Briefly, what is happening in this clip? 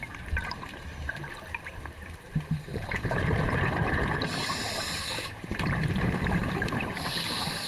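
Underwater scuba breathing through a regulator: a short hiss on each inhale.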